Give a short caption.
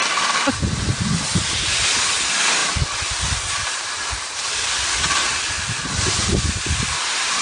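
Skis hissing and scraping over snow during a downhill run, with wind buffeting the microphone in gusts that come and go.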